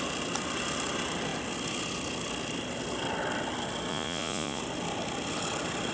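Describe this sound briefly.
HO-scale brass PFM United 2-6-6-2 articulated steam locomotive model running along the track: the steady mechanical sound of its electric motor, gearing and wheels on the rails.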